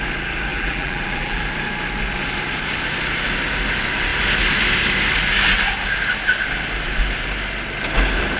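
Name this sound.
kart engine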